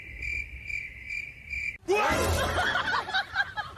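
Cricket-like chirring, a steady high trill, for about two seconds; it stops abruptly and a louder, wavering voice-like sound with laughter follows.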